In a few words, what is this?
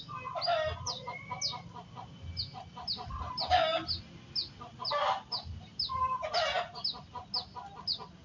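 chicken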